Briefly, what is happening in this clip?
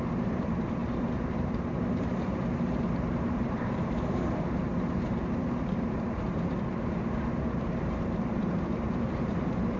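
Steady road noise inside a moving car's cabin: tyres on the pavement with a low engine hum.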